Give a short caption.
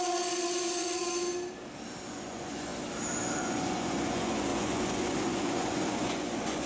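Amtrak Northeast Regional passenger train braking to a stop at the platform.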